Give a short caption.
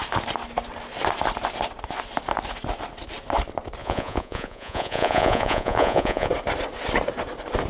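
Stiff, water-resistant cordura-type fabric rustling and crinkling in the hands as a drawstring pouch is turned right side out, with irregular scuffs and crackles.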